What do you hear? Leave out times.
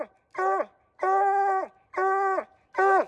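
A coonhound barking treed at the foot of a tree, the steady chop a hound gives when it has a raccoon up the tree.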